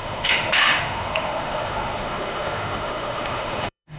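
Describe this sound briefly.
A metal spoon scrapes and clinks against a steel pot while stirring thick, bubbling curry gravy being fried on high heat.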